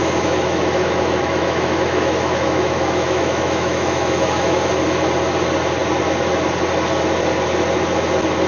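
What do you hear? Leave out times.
Heavy diesel engine running steadily at a constant speed, a loud unbroken drone, with the steady hiss of fire hoses spraying water.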